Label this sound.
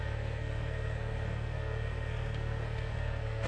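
motorcycle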